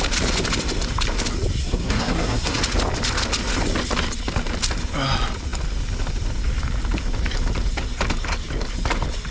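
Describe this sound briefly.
Full-suspension mountain bike riding fast down a rocky dirt trail, heard from a chin-mounted camera. There is a steady rush of wind and tyre noise with a low rumble, and frequent knocks and rattles as the bike rolls over rocks.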